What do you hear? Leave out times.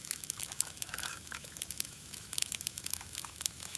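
Wood fire crackling and popping under mussels roasting in their shells on a bamboo grill.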